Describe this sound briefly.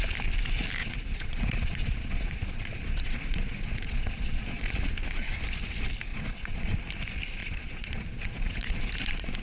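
Mountain bike riding down a rough, stony trail, heard through a rider-mounted camera: a continuous rattle of tyres and frame over the surface, with many sharp clicks and knocks from bumps and low thumps of wind on the microphone.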